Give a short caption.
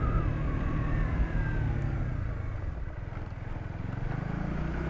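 Engine of a Honda manual-clutch motorcycle running as it is ridden, with a continuous low rumble.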